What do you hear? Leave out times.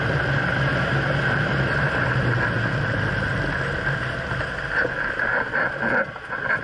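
Jeep Wrangler JKU Rubicon driving, heard from a camera mounted low under the front suspension: a steady mix of engine, tyre and wind noise.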